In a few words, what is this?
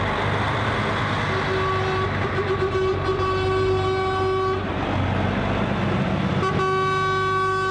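truck horn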